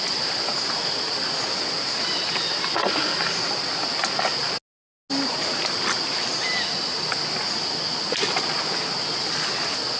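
Steady high-pitched insect drone, crickets or cicadas, with a few scattered short clicks or taps, the loudest about two and a half seconds in. The sound cuts out completely for half a second near the middle.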